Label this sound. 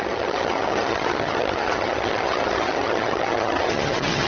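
river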